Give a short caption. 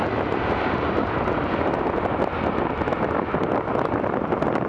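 Boeing 747-400F freighter's four jet engines running at takeoff thrust.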